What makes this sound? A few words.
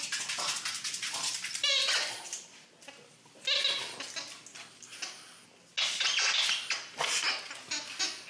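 dog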